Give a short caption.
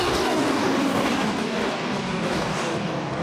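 F-22 Raptor's twin Pratt & Whitney F119 turbofans: loud jet noise as the fighter takes off and flies.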